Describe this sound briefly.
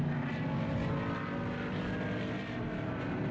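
A pack of hobby stock race cars racing around an oval, several engines running hard at once.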